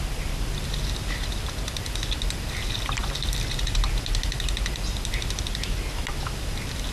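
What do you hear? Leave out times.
European starlings bathing in a bird bath, making a rapid, uneven clicky patter of splashing water.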